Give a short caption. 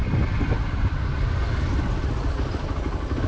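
Motorcycle engine running steadily at easy road speed, heard from on the bike, with a heavy low rumble of wind and road noise on the microphone.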